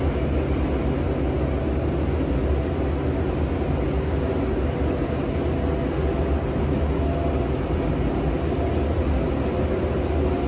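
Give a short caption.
Steady running noise inside a Seoul Subway Line 3 car moving at speed: a low, even rumble from the train running on the rails.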